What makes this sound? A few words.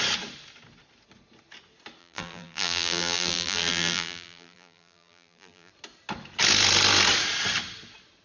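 impact driver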